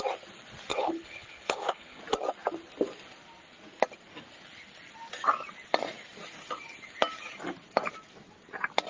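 Diced potatoes frying in oil in a metal kadai, sizzling, while a metal spatula stirs them with irregular scrapes and knocks against the pan. Later they are tipped and scraped out onto a steel plate.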